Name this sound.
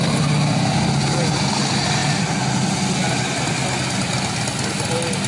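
vehicle engine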